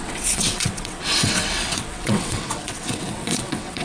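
Small clicks, taps and rustles of a Samsung Galaxy J6 Plus's detached display module and frame being handled, with a few sharper clicks and a brief hissing rustle about a second in.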